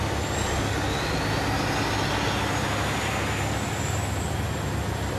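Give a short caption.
Diesel tour coaches running and pulling away.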